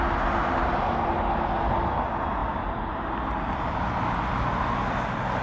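Airliner engine noise, a steady rumble and hiss with a faint hum that fades out about two seconds in.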